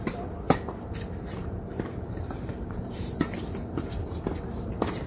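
Tennis balls struck with rackets: one sharp pop about half a second in and fainter hits later, with shoes scuffing on the hard court.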